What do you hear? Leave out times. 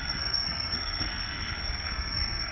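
An insect calling in one steady high-pitched tone without a break, with faint bird chirps and a low rumble underneath.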